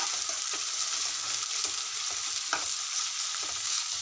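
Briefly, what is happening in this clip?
Sliced onions, green chillies and curry leaves sizzling in hot oil in a kadai, with a slotted spatula scraping and clicking against the pan as they are stirred.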